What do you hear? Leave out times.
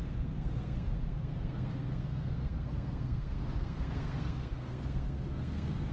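Boat engines running with a low, steady drone, under the loud rush of waves, water and wind buffeting the microphone.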